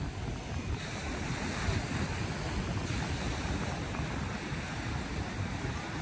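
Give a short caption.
Steady wind noise on the microphone over the continuous rush of ocean surf.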